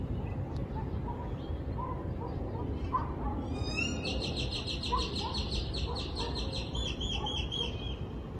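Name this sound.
bird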